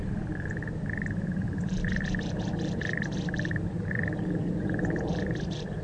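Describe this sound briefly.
Wild animal calls over a marsh.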